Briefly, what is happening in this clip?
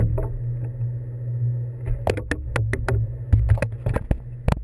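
Fishing boat's engine running with a steady low hum.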